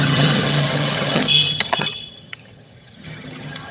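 Rustling and a low hum for the first second and a half, then a few sharp clicks about one and a half to two seconds in as the ignition key of a Suzuki Access 125 scooter is turned off.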